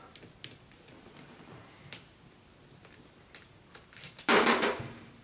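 Small clicks and metal clinks of a propane hose fitting being handled and connected at an RV furnace, with a louder brief clatter near the end.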